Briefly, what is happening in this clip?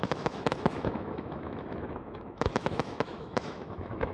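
Fireworks display.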